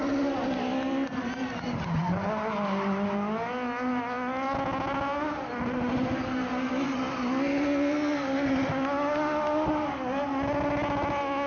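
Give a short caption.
Peugeot 306 Maxi rally car's high-revving two-litre four-cylinder engine driven hard, its note climbing and dropping again and again through gear changes and throttle lifts.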